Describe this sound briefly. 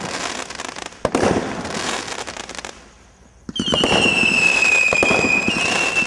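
Brothers Pyrotechnics Fanfare 42-shot combination roman candle firing.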